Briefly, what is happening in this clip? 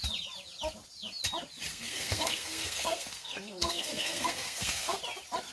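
Chickens clucking, with many short high chirps packed together.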